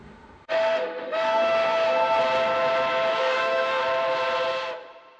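The last piano notes ring out and die away, then a train whistle sounds one long, steady blast for about four seconds before fading out.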